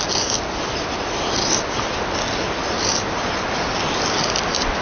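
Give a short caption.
Fallkniven A1 knife blade shaving thin curls down a wooden stick, carving a feather stick. The scraping strokes come one after another, irregularly.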